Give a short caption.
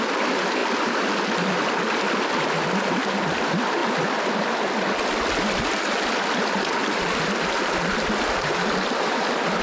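Shallow river running over a stony riffle: a steady rush of water.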